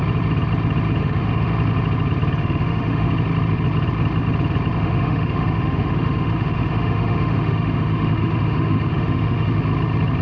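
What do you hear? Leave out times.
Snowmobile engine idling steadily.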